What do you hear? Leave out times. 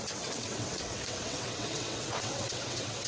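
Scissors snipping through crisp toasted bread, cutting it into small squares: about ten sharp, crunchy snips at irregular intervals.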